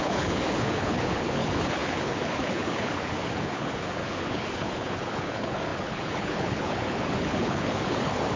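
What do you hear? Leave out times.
Sea waves breaking and washing among rocks on a rocky shore: a steady surf hiss that swells a little as each wave breaks.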